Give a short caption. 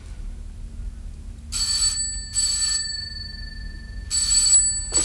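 Desk telephone ringing in two double rings, ring-ring, pause, ring-ring.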